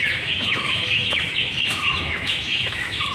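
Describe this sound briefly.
Birds chirping.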